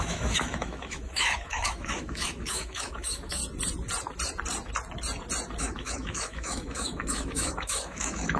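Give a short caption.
A baby macaque suckling steadily from a baby bottle's rubber nipple.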